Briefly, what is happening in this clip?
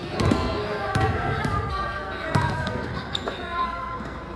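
Basketball game in a gym: talking and shouting from spectators and players, with a basketball bouncing on the hardwood court.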